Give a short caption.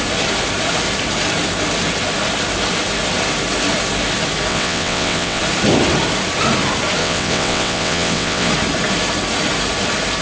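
Water running steadily through a drum filter and its PVC inlet pipework during a flow test, a constant rushing with a faint steady hum.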